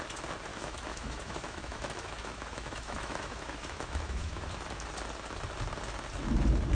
Soundscapes > Nature
Heavy Rain and Thunder
Heavy rain with a peal of thunder
Rain, storm, thunder, weather